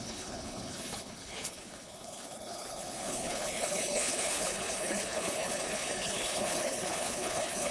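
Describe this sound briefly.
Steady rush of street traffic.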